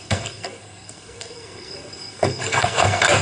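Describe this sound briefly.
Plastic LED ceiling-light housing and its LED plate being handled and turned over, rattling and scraping.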